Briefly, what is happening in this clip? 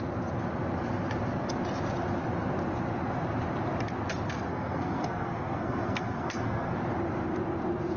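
Steady cabin roar of a Boeing 737-800 in flight: airflow and engine drone.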